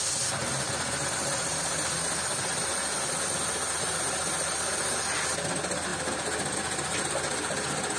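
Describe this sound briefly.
Gravity-feed spray gun spraying a silver base coat with compressed air.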